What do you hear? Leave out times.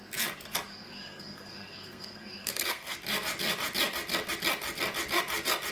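Saw blade of a Leatherman Super Tool 300 EOD multi-tool cutting a thin metal tube held in a bench vise, in fast back-and-forth rasping strokes.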